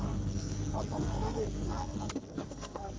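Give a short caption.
Steady low hum of a fishing boat's engine running.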